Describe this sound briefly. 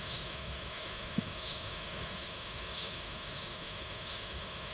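Steady high-pitched drone of insects.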